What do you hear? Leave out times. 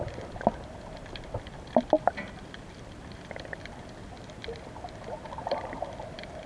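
Underwater sound picked up through a camera's waterproof housing: scattered clicks and knocks over a muffled steady hum.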